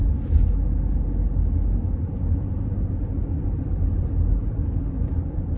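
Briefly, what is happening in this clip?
Steady low rumble of a car's engine and tyres heard from inside the cabin while driving slowly, with a few brief knocks or clicks.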